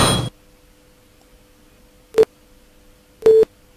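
Simulated 512 Hz tuning-fork tone in a virtual closed-tube resonance experiment. A short noisy burst at the start is followed by a faint steady hum that swells briefly twice, about two and a half and three and a half seconds in, as the air column nears resonance length.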